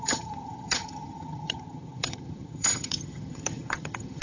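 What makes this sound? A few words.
hammer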